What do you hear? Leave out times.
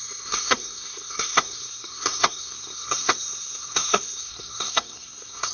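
Model steam boiler plant running.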